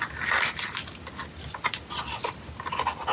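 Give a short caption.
Release papers being picked loose with fingernails and peeled off the sticky double-sided foam pads on a card window frame.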